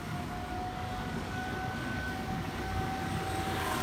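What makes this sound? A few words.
traffic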